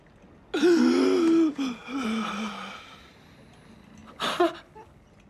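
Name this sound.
human gasp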